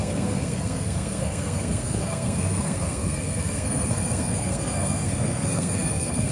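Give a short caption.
Steady, even rumble of a Boeing 737 airliner's jet engines as the plane flies away at low altitude on its landing approach, with a faint thin high whine above it.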